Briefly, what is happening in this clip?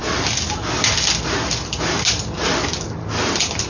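Debris being swept and scraped into a plastic dustpan on carpet.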